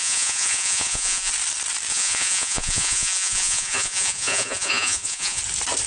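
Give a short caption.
Whole spices, garlic and ginger sizzling in hot ghee for a tadka (tempering), stirred with a silicone spatula. A steady hiss is dotted with small pops and a few sharper clicks, and the sizzle slowly dies down.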